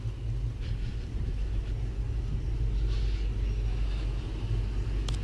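Low, steady rumble outdoors, with a single sharp click near the end.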